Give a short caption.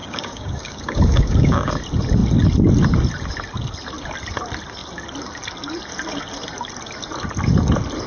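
Solar-powered fountain pump's jet of spray splashing and trickling back into a plastic baby bath full of water.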